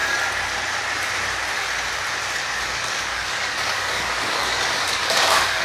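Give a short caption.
Several battery-powered toy trains running on plastic track, with a steady mechanical rattle from their small motors and wheels. It grows a little louder.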